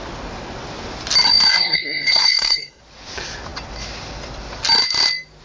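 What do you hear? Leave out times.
The NSU Quickly T moped's newly fitted two-piece bell with its metal dome, rung by its lever in three short bursts of clear ringing.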